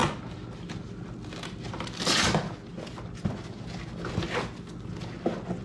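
Gloved hands handling an oven-heated plastic ski boot shell, pulling its cuff and tongue open: a few light knocks and one brief, louder rustling scrape about two seconds in.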